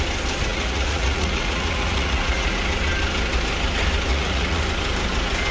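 A vehicle engine idling steadily under a constant hiss, broken by a brief gap near the end.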